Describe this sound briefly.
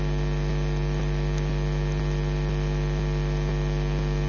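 Steady electrical mains hum and buzz with many even overtones, over a hiss. It is interference in the audio line, and it masks any sound from the nest.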